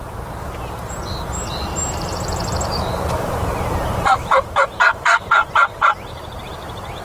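A wild turkey gobbler gobbling once about halfway through: a rapid run of about eight notes lasting just under two seconds.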